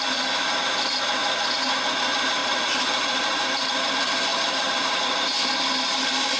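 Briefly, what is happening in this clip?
Bandsaw running and cutting a slot through a plywood blank, a steady, unbroken sawing sound.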